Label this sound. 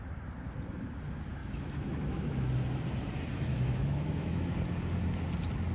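car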